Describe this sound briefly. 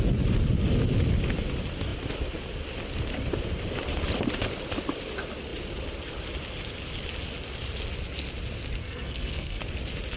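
Wind buffeting the microphone of a camera riding a downhill mountain bike, over the rumble of tyres on a dirt trail.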